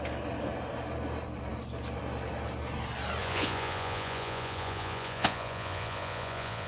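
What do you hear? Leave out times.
Metal clinks and knocks of a pan and utensils on a homemade wood-burning stove.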